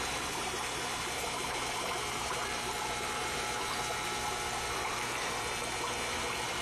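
Steady trickle of water from an aquarium filter's outflow, with a low steady hum.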